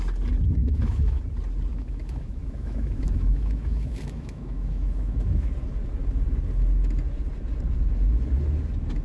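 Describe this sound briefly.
Jeep Wrangler engine running low and steady, heard from inside the cabin while it crawls over rough ground, with scattered knocks and thumps.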